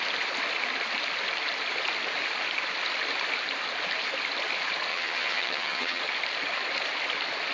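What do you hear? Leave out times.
Shallow rocky stream rushing and splashing over small cascades between boulders.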